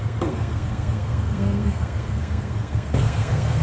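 Steady low rumbling background noise, with a few faint short tones over it.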